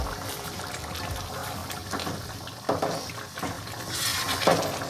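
Thick curry in a pot bubbling and simmering, a soft liquid sound with a few short louder moments.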